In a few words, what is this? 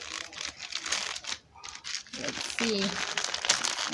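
paper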